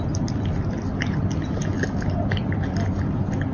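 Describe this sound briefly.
A cat chewing dry cat treats: faint, irregular crunches and small clicks. A steady low hum runs underneath.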